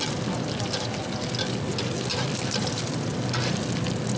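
Thai omelette with surf clam frying in hot oil in a black wok, a steady sizzle. The metal spatula scrapes and taps against the wok at irregular intervals as the egg is pushed around.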